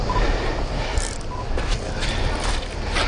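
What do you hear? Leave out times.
Steady low rumbling outdoor noise with scattered rustles and knocks, and faint voices in the background.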